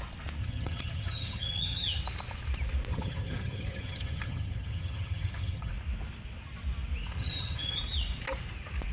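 A small bird's short chirping call, heard twice about six seconds apart, over a low steady rumble. Sharp clicks and knocks of firewood being handled come in the last few seconds, the loudest just before them.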